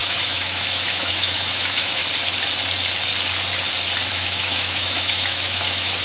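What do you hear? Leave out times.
Battered chicken pieces deep-frying in a wok of hot oil: a steady sizzling hiss of the bubbling oil.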